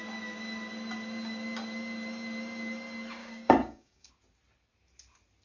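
A household appliance running with a steady electric hum, stopped a little over three and a half seconds in by a single loud clunk. After that, near silence with a few faint ticks.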